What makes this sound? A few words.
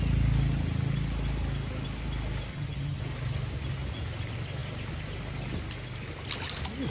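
ambience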